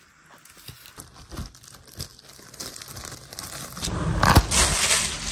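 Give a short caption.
Plastic wrapping crinkling and rustling as it is handled.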